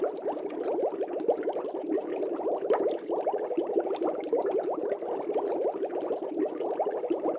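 Aquarium water bubbling steadily: a dense, unbroken stream of small bubbles.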